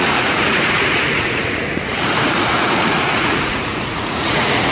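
Small lake waves breaking and washing up a pebble beach, the surf rising and falling every two to three seconds.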